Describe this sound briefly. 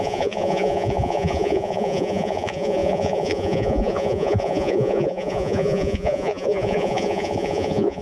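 Muffled underwater sound picked up by a snorkeler's submerged camera: a steady low rushing of water with faint clicks and crackles.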